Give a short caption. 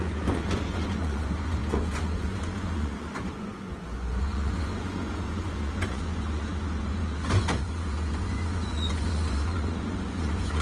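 Diesel engine of a Crane Carrier garbage truck with a Leach rear-loader body running steadily.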